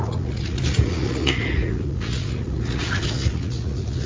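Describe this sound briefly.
Steady low hum with faint, scattered handling noises: soft clicks and brief rubs of a small edge-paint roller applicator working along the raw edge of a vinyl bag tab held in the fingers.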